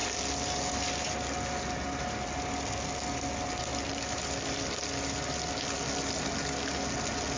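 Water spraying and running down the steel drum of a concrete mixer truck as it is rinsed after an acid wash, over the steady running of the truck's engine. The sound stays even throughout.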